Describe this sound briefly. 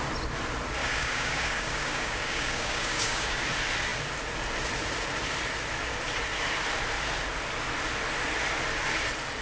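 Steady road, tyre and engine noise of a moving car, heard from inside its cabin.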